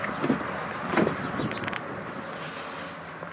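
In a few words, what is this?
vehicle door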